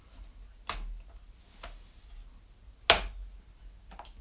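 Homelite chainsaw's chain brake being snapped on and off by hand: a loud sharp snap about a second in and another about three seconds in, with lighter clicks between. The brake is binding and not releasing fully.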